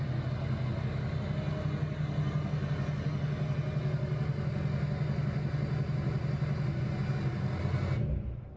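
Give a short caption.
Diesel pickup truck engine running steadily as the truck reverses up a driveway.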